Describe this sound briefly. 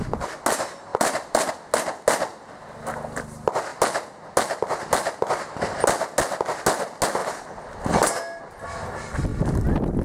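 Handgun shots fired in rapid succession, many sharp cracks in quick clusters separated by short pauses.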